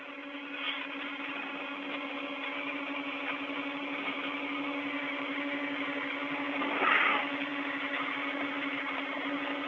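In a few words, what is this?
radio channel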